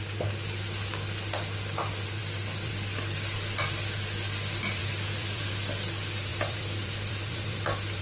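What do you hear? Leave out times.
Sliced peppers, onion and chili sizzling in a frying pan while being stirred.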